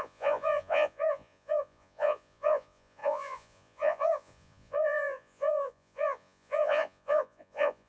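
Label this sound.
beagle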